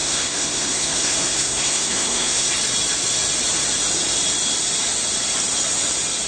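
Steady high hiss from an automatic welded wire mesh welding machine, with a faint, steady high whistle running through it.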